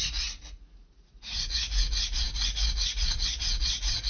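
Steel knife blade being ground on a diamond sharpening plate: quick, even back-and-forth scraping strokes that pause briefly near the start, then carry on.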